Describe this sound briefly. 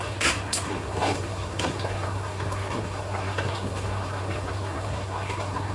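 Chicken curry simmering in a pan on the stove, faint bubbling over a steady low hum.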